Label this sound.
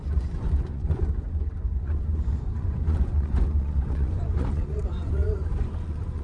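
car engine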